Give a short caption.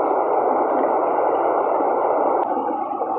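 A steady rushing noise.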